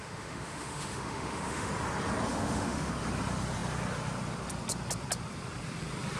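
A motor vehicle's engine running, a steady low rumble that grows louder toward the end. Three quick sharp clicks come about five seconds in.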